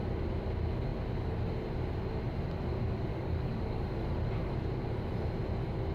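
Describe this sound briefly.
Former GoldStar passenger elevator travelling down several floors, heard from inside the car: a steady low rumble of the ride with a constant hum tone.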